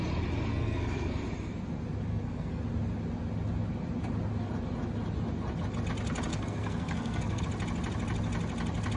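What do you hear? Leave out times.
An engine running steadily.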